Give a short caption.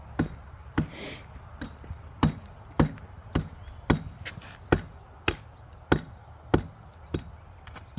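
Hammer striking a concrete pool deck over and over, chipping chunks off its edge.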